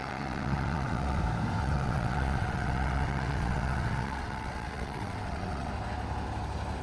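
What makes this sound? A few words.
truck engine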